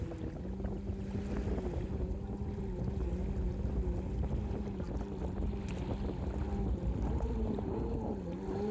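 Sea-Doo 580 jet ski's two-stroke twin engine running at speed on open water. Its pitch swoops up and down at the start and again near the end, and holds steadier in between. Wind buffets the microphone.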